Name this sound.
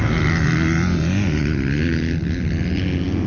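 dirt bike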